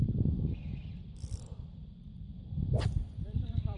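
Spinning fishing reel being cranked by hand, its gears clicking rapidly under close handling rumble, while a hooked fish is reeled in against strong resistance. A sharp click comes about three seconds in.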